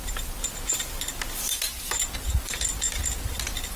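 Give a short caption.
Telescoping legs of a metal shooting tripod being pulled out and locked: a run of light clicks and clinks.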